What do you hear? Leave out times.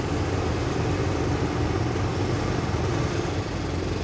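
Several jackhammers hammering at once in a continuous loud din.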